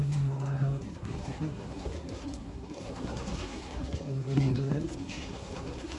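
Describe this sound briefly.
Racing pigeons cooing in their loft.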